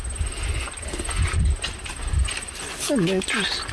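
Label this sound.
mic handling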